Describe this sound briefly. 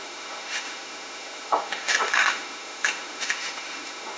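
Crisp, dry meringue cookies clicking and scraping against each other as they are handled and set down among other meringues.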